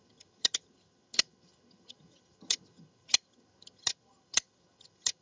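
Titanium Giant Mouse Tribeca folding knife being flipped open and shut over and over: about nine sharp metallic clicks as the blade snaps into lockup and closes, roughly one every half second to second.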